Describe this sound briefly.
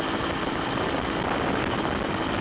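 Off-road vehicle engines running at a steady speed.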